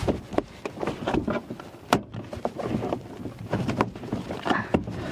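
Plastic interior trim cover of a Dodge Caravan sliding door being worked loose and pulled off by hand: an irregular run of clicks, snaps and knocks of plastic, the sharpest about halfway through.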